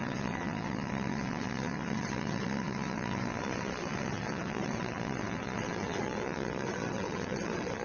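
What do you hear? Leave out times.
Soybean splitting and dehulling machine running, a steady, loud mechanical drone as it cracks the beans and strips off their skins.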